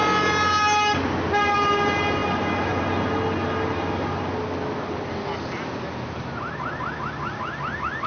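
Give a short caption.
Car horns honking in several loud blasts over the steady sound of slow-moving traffic.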